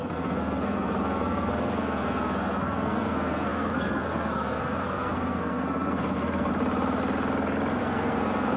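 Motorcycle engine running steadily at a near-constant pitch.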